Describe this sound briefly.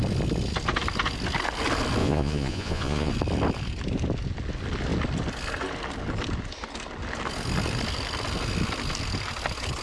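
Orbea Oiz full-suspension mountain bike riding down a rocky dirt singletrack: tyres rolling over dirt and stones with the rattle and knocks of the bike, under a heavy rumble of wind on the microphone.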